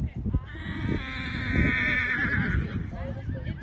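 A horse whinnying once, a long wavering high neigh lasting about two seconds, starting about half a second in, over a low rumbling noise.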